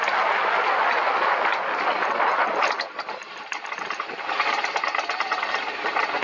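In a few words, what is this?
alpine coaster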